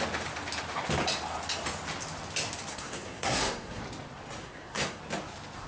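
A few scattered light knocks and clicks about a second apart, the loudest one near three and a half seconds in.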